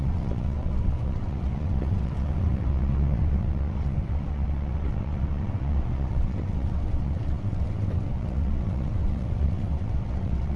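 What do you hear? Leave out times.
Semi truck's diesel engine running steadily at highway speed, heard inside the cab with road and tyre noise.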